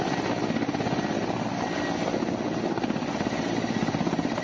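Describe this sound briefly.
Mil Mi-8-family twin-turbine transport helicopters running at close range as they hover low and set down: a steady, heavy rotor and engine noise with a faint steady turbine whine.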